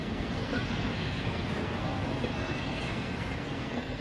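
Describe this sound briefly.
Double-stack intermodal freight train rolling past, a loud steady rumble and rattle of wheels and well cars.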